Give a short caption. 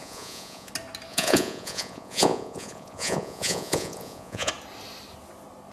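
Glass mason jar and its metal screw lid handled on a kitchen worktop.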